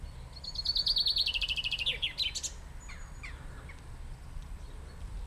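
A songbird singing one phrase of about two seconds: a rapid series of notes falling in pitch, ending in a short flourish. A few fainter bird notes follow, over a steady low rumble.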